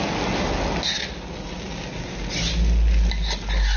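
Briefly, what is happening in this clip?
Metal spatula scraping and tossing fried rice in a wok, with a steady frying sizzle and repeated scrapes against the pan.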